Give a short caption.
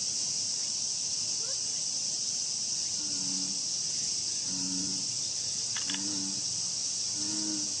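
Insects buzzing in a steady high-pitched drone.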